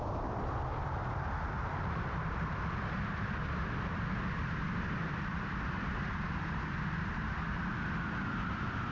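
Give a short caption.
Loud, steady rush of air over a wingsuit pilot's body-mounted camera in flight.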